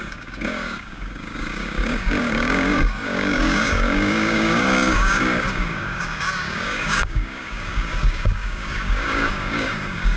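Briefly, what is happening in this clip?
Honda CRF250 four-stroke single-cylinder motocross engine revving up and falling back again and again as the dirt bike is ridden hard round a track, with wind rumble on the microphone and occasional knocks from the bumpy ground.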